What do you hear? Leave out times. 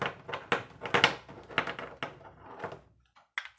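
Sharp plastic clicks and taps from an action camera in its clear waterproof housing being handled and worked with the fingers.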